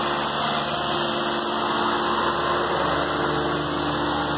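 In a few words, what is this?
tractor engine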